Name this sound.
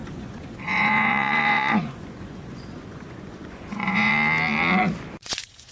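animals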